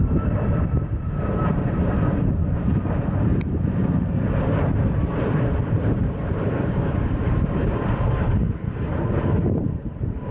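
A Boeing 737 MAX's two CFM LEAP-1B turbofans at climb-out power after takeoff: a loud, ragged jet roar with a whining tone that slowly falls in pitch as the jet passes overhead and draws away.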